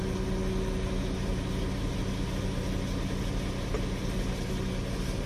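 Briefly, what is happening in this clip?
Dump truck's diesel engine idling steadily at low rpm just after starting.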